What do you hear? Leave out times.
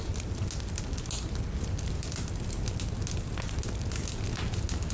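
Wood fire crackling: irregular sharp pops and snaps over a steady low rumble.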